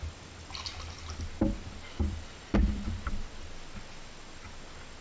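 Milk poured from a carton into a mug, followed by three thuds of cups or the carton set down on a table, the third the loudest.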